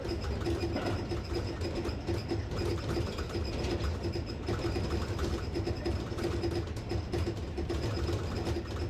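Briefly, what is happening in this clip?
Tobu 6050 series electric train running at speed: steady wheel-on-rail rumble and clatter with a steady hum and a faint high whine.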